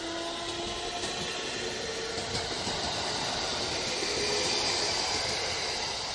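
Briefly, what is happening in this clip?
JR West 227 series electric train running past and away, with the rumble and clatter of its wheels on the rails and a whine from its electric motors.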